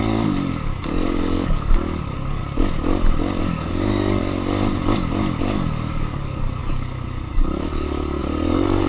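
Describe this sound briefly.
2016 Suzuki RM-Z250 single-cylinder four-stroke dirt bike engine, heard from on the bike as it is ridden along a trail.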